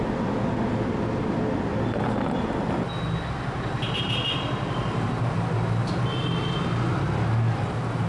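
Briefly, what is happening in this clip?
Hot oil sizzling steadily as puris deep-fry in an iron kadai, with street traffic running underneath. A few short high-pitched sounds stand out now and then.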